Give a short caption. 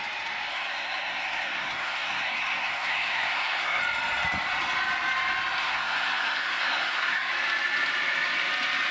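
Model trains running round a layout, with a steady rolling and running sound that swells and fades as they pass.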